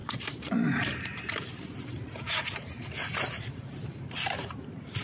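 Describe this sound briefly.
Small cardboard product box being opened by hand and its inner tray slid out: a run of light clicks, scrapes and rustles.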